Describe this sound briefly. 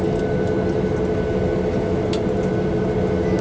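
Boeing 737-800 jet engines heard from inside the cabin while taxiing: a steady hum with a constant whine over a low rumble, and a few light clicks.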